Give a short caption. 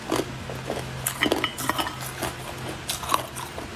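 Hard clear ice being bitten and crunched between teeth, with a long run of sharp, separate cracking crunches.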